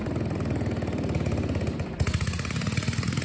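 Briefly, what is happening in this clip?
Small air-cooled engine running on a test stand, a fast steady firing that grows louder and eases off several times as its speed is changed.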